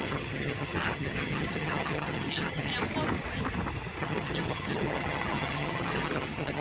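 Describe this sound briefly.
Wind rushing over the microphone with the rumble and clatter of a passenger train's wheels on the rails, heard from an open window of the moving coach.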